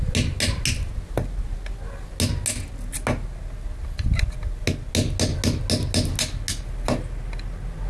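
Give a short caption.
Club hammer tapping a small steel chisel into a hollow clay brick, in runs of quick, sharp metal-on-metal knocks, scoring a cutting line.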